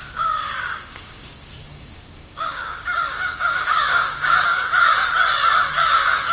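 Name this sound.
animal call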